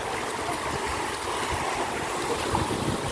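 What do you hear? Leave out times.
Shallow rocky river rushing steadily over stones and riffles.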